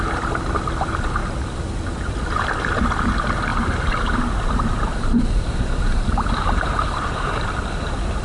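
Water splashing and gurgling against the hull of a sit-on-top kayak moving over choppy sea, with a low wind rumble on the microphone. A single sharp knock about five seconds in.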